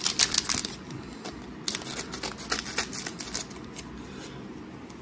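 Scissors snipping through plastic trading-card pack wrappers, with crinkling as the packs are handled. Quick runs of sharp snips and rustles come in the first second and again from about two to three and a half seconds in.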